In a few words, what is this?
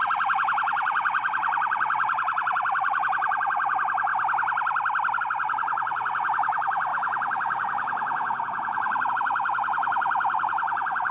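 siren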